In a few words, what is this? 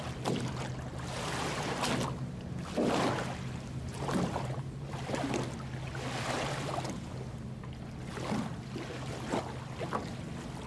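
waves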